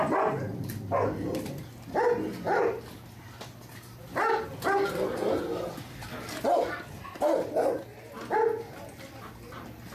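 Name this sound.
dog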